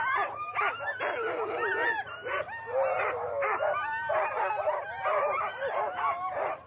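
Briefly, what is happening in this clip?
A harnessed team of Alaskan husky sled dogs barking and yelping, many dogs at once and without a pause. It is the excited din of a sled dog team held at a race start, eager to run.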